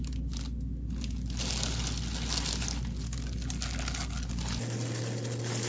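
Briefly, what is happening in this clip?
Hands in thin plastic gloves stuffing cut cucumbers with chili-flake and chive seasoning: the gloves crinkle and rustle, with wet crunching of the filling.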